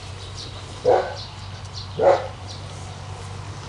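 A dog barking twice, faint, the two short barks a little over a second apart.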